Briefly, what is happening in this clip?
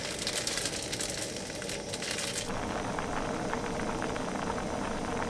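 Noodles boiling in a mess tin on a small gas canister stove: the burner's hiss and the bubbling run steadily.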